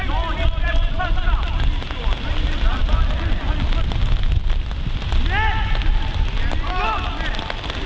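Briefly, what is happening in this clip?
Players' voices calling and shouting across a football pitch, scattered and overlapping throughout, over a constant low rumble of wind on the microphone.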